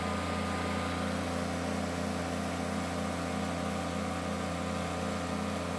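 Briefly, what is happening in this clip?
Hoover Decade 80 upright vacuum cleaner running steadily in its power surge (high-speed) mode. It runs with a vibration that the owner puts down to brushroll bearings worn by carpet freshener powder.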